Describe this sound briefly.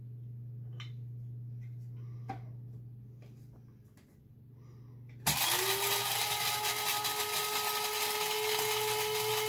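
Small electric blade grinder grinding dehydrated celery into powder.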